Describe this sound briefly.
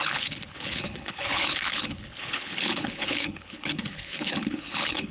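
Drawknife peeling tough bark off a large log: about eight scraping strokes, some ending in a sharp crack as bark strips tear away.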